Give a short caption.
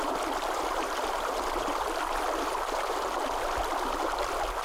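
Small spring creek running and burbling steadily.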